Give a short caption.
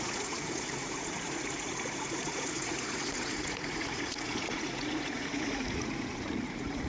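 Steady trickling, rushing sound of running water.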